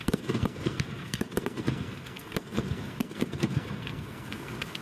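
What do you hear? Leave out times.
A fireworks display going off: a dense, irregular string of sharp bangs and crackles.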